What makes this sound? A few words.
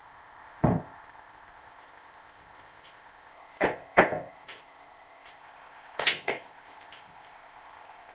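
pool balls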